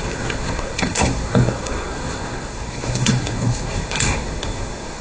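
Scattered light clicks and taps of small plastic parts being handled as a slot car axle assembly is set into a 3D-printed tire truing machine, the sharpest click about three-quarters of the way in. A faint steady low hum lies underneath.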